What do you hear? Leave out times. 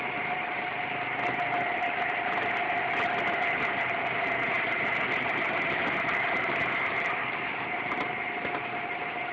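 Go-kart engine running steadily on board a moving kart, its note holding one pitch.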